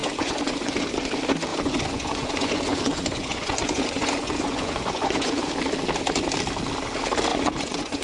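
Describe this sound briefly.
Mountain bike rolling over rough ground: steady tyre noise with many small rattles and knocks from the bike.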